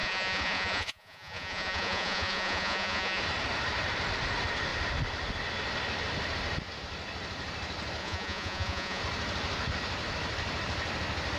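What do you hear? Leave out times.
Passenger train's coaches rolling past close by, a steady loud rush of wheels on the rails.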